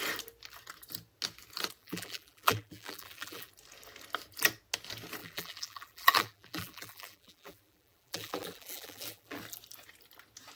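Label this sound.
slime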